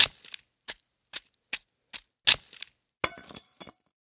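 A series of six sharp cracking impacts about half a second apart, the first and fifth the loudest, then a short rattling clatter with a bright ringing edge near the end.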